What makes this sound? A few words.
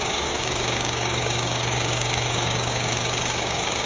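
film noise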